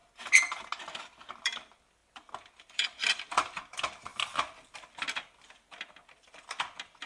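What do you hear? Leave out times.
Hands working on a sheet-metal fluorescent light fixture and its wiring: irregular clicks, taps and light rattles of metal and tools.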